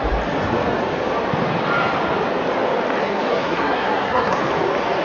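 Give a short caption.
Indoor sports-hall ambience: steady, indistinct chatter of many voices, with a few soft thumps.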